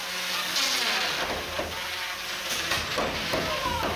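Antweight combat robots fighting in the arena: a steady motor whir with a couple of sharp knocks from hits a little under three seconds in.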